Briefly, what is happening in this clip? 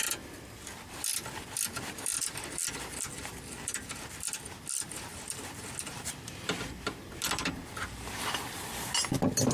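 18 mm ratcheting box-end wrench clicking in short runs as it backs a nut off a steering rack mounting bolt, the bolt held from spinning with locking pliers.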